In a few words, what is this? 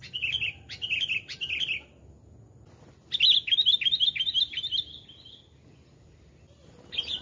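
bulbul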